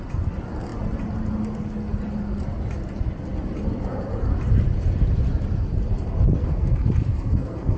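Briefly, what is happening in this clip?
Street ambience on a walk at night.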